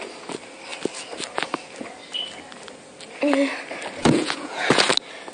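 Handling noise of a phone or tablet moved through a pile of clothes: fabric rubbing on the microphone and scattered knocks, with a quick run of loud, sharp knocks about two-thirds of the way in.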